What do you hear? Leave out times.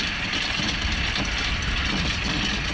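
Golf cart driving along a floating marina dock.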